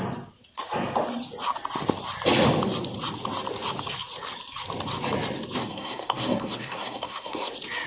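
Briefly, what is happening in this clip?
Rubber-gloved hands handling small brass binoculars.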